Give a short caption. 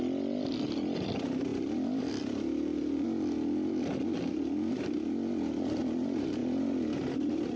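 GasGas dirt bike engine running on the trail, its pitch rising and falling again and again as the throttle opens and closes, with scattered clicks and knocks.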